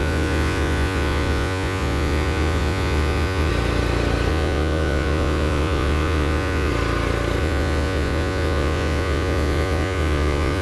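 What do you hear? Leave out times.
Lawn tractor engine running steadily at a constant speed while the tractor drives along, recorded from on board.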